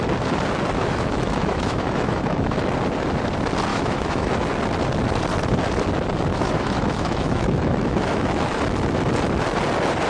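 Heavy wind buffeting the microphone over the steady rush of storm waves breaking and churning against a stone sea wall.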